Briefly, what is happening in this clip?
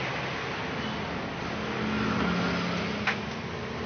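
Steady road traffic noise.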